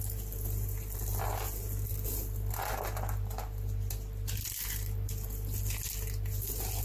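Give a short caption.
Hands rummaging through and squeezing a heap of dry recycled-soap flakes, giving irregular crisp rustling crunches.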